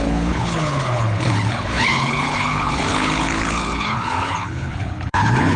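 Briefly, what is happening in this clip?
Two drift cars, one with a Toyota 1JZ straight-six and one with a 6.3-litre AMG V8, revved hard and repeatedly rising and falling in pitch as they slide sideways, with tyres squealing.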